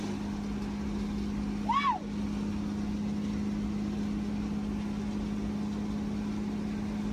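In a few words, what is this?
truck engine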